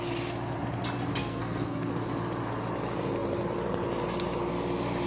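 Kubota K008 mini excavator's three-cylinder diesel running steadily while the arm pulls a bush out of the ground, with a few sharp snaps at about one, three and a half and four seconds in.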